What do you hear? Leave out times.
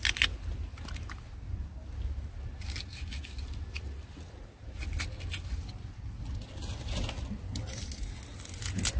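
Small knife cutting and snapping raw peeled yam into chunks over a bowl: a string of short, crisp cracks.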